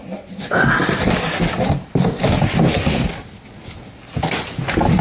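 Clear plastic wrap crinkling and rustling as hands dig through plastic-wrapped pressure washer parts in a cardboard box. The rustling comes in two bouts, a longer one and then a shorter one near the end.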